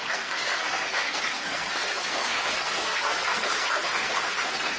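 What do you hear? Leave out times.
Audience applauding: dense, steady clapping from a concert-hall crowd.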